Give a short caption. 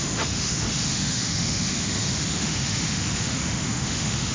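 Water pouring over a dam spillway and churning in the pool below: a loud, steady rushing, with wind on the microphone.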